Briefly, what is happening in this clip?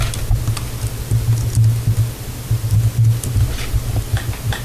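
Computer keyboard typing.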